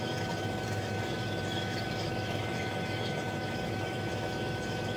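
Refrigeration vacuum pump running steadily with an even hum and a steady whine, pulling a deep vacuum on a reach-in refrigerator's system after a compressor change.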